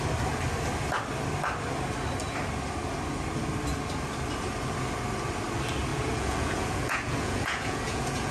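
Sharp metallic clanks of a metal utensil knocked against metal: two strikes half a second apart, then another such pair about six seconds later, each with a short ring. Steady background noise runs beneath them.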